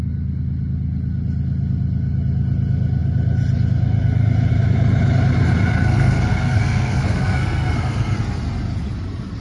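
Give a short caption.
Union Pacific freight train passing.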